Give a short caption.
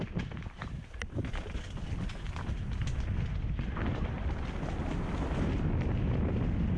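Wind buffeting a helmet-mounted camera's microphone during a fast mountain bike descent on a dirt trail: a steady low rumble with frequent clicks and knocks as the bike rattles over rough ground.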